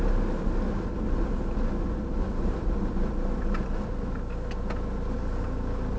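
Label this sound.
van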